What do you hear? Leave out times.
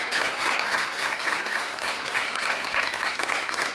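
Large audience applauding: many hands clapping in a dense, continuous stream.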